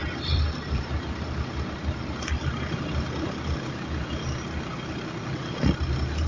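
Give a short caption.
LiuGong wheel loader's diesel engine running with a low, uneven rumble as the loader drives and works its bucket.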